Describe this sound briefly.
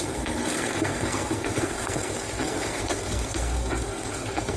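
Chicken adobo with potatoes simmering and sizzling in a rice cooker pot, a steady hiss. A few sharp clicks of a fork against the pot as the potatoes are pierced to test if they are cooked.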